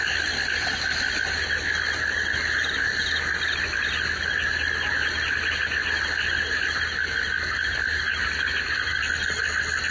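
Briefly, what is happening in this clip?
Steady chorus of insects and frogs, a continuous, even trilling at several pitches at once.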